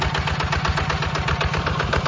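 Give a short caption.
Single-cylinder diesel engine of a two-wheel walking tractor running steadily under load while pulling a plow through dry soil, with a rapid even chug of firing pulses.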